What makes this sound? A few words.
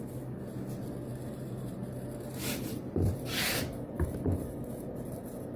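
room tone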